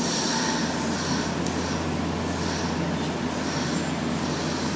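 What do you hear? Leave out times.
Semboku Rapid Railway electric commuter train at the platform, giving a steady low hum.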